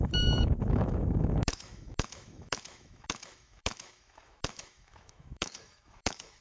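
Shot timer beep just under half a second in, over low rumbling noise on the microphone. From about one and a half seconds in comes a rapid string of shotgun shots, about nine, roughly half a second apart.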